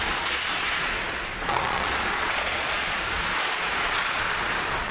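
Ice hockey play on the rink: a steady hiss of rink noise with a few sharp knocks of stick, puck or boards, about half a second in, near two seconds and around three and a half seconds.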